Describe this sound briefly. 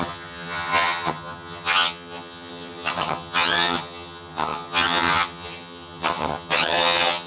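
Cordless drill-driver run in several short bursts, each rising and falling in pitch, undoing the fasteners that hold the engine's air flow sensor to the intake. Clicks and rattles of parts being handled come between the bursts.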